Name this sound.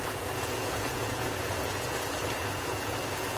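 frying chicken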